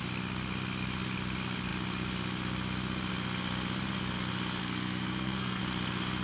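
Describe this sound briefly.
Massey-Harris Pony 820 tractor engine running steadily while pulling a one-furrow plough through stubble.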